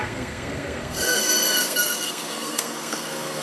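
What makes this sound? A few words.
machine whine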